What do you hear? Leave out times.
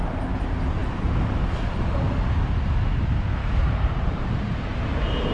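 Road traffic: cars passing on a multi-lane street, tyre and engine noise swelling and fading as each goes by over a steady low rumble.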